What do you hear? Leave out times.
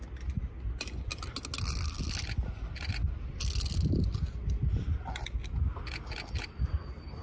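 Nagano Electric Railway 3500 series electric train rolling slowly across the depot yard's points.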